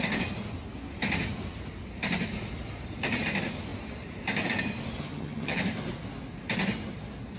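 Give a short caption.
EMD SD70ACU diesel-electric locomotive passing.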